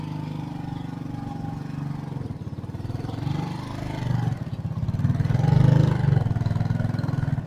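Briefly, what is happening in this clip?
Small underbone motorcycle engine running steadily.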